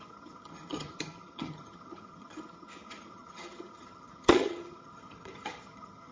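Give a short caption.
Cardboard and plastic packaging being handled and pulled off a plastic microwave popcorn popper: irregular crinkles, scrapes and light taps, with a steady faint hum underneath.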